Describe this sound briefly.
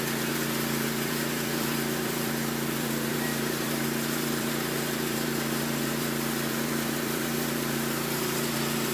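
Mini rice milling machine running steadily while it mills paddy, a constant machine hum with no change in speed.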